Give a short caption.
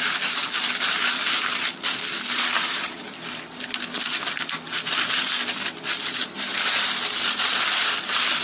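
Thin plastic bag being handled: quiet, irregular crinkling and rustling with sharp crackles as the film is folded, gathered and pulled tight.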